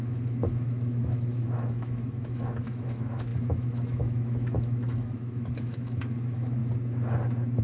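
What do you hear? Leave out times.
Pastry blender mixing cake batter in a glass bowl, with irregular scrapes, taps and clinks against the glass, over a steady low hum.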